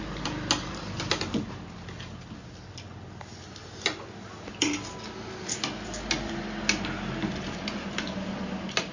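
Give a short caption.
Metal spoons and forks clicking and scraping against ceramic plates as several people eat.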